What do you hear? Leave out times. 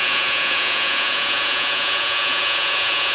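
Festool Domino DF 700 joiner's motor running at full speed as it plunge-cuts a mortise in timber, with the dust extractor drawing through its hose; a loud, steady mechanical whine.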